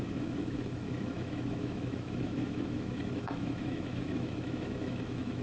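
Boat engine idling steadily, with a single sharp knock a little past halfway.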